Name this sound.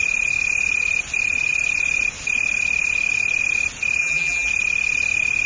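cricket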